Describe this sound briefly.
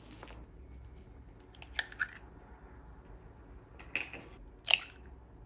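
Kitchen dishes and utensils knocking and clinking.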